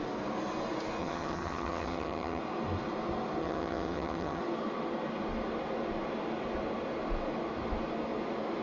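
Vacuum cleaner running steadily, with a few brief low bumps.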